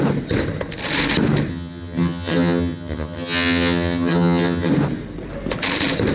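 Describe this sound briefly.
Fireworks going off overhead: a loud, irregular run of bangs one after another with hardly a break.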